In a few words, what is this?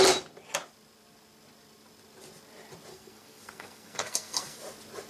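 power drill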